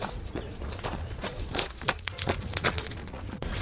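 Footsteps crunching on a gravel path, irregular steps over a low rumble, breaking off suddenly near the end.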